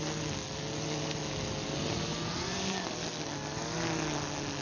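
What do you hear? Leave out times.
Husqvarna 323R two-stroke brush cutter running at high revs, mowing tall, dense dandelions and couch grass.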